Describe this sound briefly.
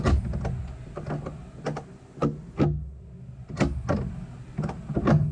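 Bimmerworld tunnel-mount shifter on a BMW E46 being worked through the gears, heard from under the car: a string of irregular metallic clicks and clunks from the shift rod and linkage.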